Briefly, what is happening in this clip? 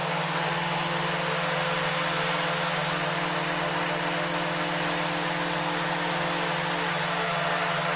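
A few pencil strokes scratching across a wooden board.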